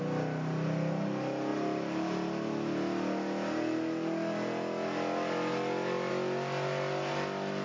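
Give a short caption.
Ford 347 cubic-inch stroker small-block V8 (302-based, with FiTech fuel injection) on an engine dynamometer making a full-power pull under load. The pitch holds briefly.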